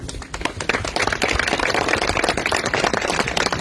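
A crowd applauding: many hands clapping. It starts thinly and fills out about a second in, then holds steady.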